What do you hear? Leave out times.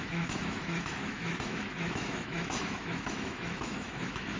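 Power forging hammer striking a red-hot steel billet on its die in a steady run of sharp, repeated blows, over the continuous din of forge-shop machinery.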